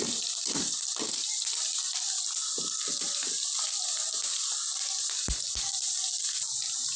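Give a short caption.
Diced meat frying in hot oil in a wok, a steady sizzle as its fat renders out, with a spatula scraping and knocking against the pan at irregular moments as it is stirred.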